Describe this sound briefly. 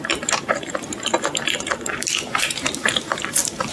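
A person chewing pizza close to the microphone: a dense, irregular run of small crunches and mouth clicks.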